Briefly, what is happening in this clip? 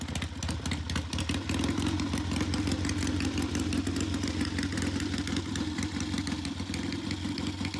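Vintage British motorcycle engine, warmed up after a test ride.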